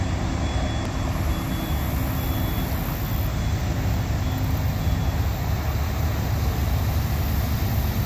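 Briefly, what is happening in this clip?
Diesel locomotives of an approaching freight train running in the distance, a low engine drone that grows steadily louder.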